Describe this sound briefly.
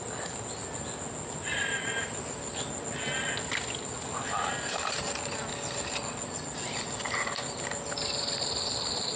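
Wild birds calling.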